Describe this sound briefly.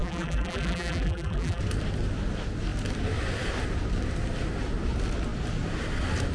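Steady low hum of a large, near-empty airport terminal hall.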